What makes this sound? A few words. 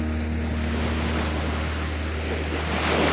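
ocean waves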